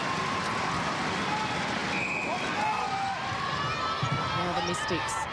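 Large indoor arena crowd cheering steadily after a home goal, many voices blended together. A short umpire's whistle sounds about two seconds in for the restart.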